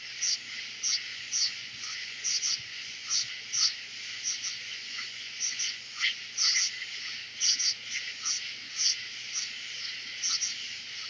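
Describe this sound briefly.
Night chorus of katydids, crickets and frogs.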